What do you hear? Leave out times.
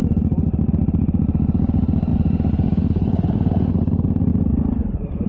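Motorcycle engine running under way on a muddy dirt track, heard from on the bike as a dense, steady low pulsing.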